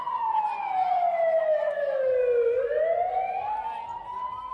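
A siren-like wailing tone that slides down about an octave over nearly three seconds, then rises back up and holds.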